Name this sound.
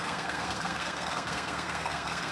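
motorcycle engine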